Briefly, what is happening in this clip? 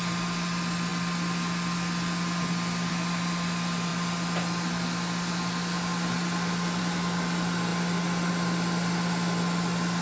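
Steady mechanical hum with a strong low drone and faint steady higher whines, swelling slightly now and then.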